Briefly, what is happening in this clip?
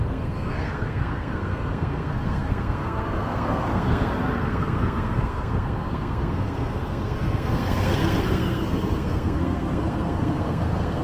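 Steady road traffic and vehicle running noise heard while driving.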